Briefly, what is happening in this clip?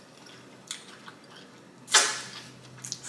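Close-miked wet eating sounds of sauce-coated mussels being sucked off the fingers and chewed.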